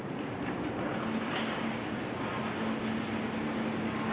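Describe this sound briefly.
Overhead crane with a lifting magnet running as it loads scrap metal: a steady drone and low hum from its travel and hoist drives, broken several times by grinding and clattering of scrap steel as the magnet works the pile.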